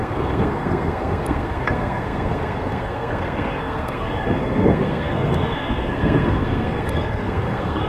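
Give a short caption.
Steady rumble of a distant jet aircraft engine with a faint constant whine, mixed with wind and road noise from riding a bicycle.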